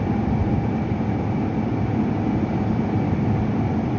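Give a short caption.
Noisy machinery running with a steady drone, made of several held tones at an unchanging level.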